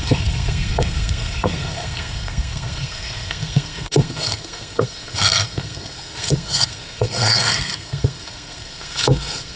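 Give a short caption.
A large kitchen knife cutting cucumber into spears on a thick round wooden chopping block: about ten separate knocks of the blade striking the wood, irregularly spaced.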